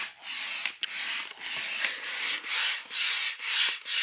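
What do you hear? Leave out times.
Aqua Marina hand pump worked up and down to inflate an inflatable kayak.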